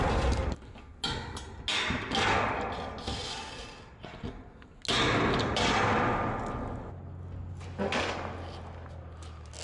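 Hand lever hole punch working the seam edge of a steel standing-seam roofing panel: several sharp metallic snaps, each followed by the long sheet-metal panel rattling and ringing for a second or two as it dies away.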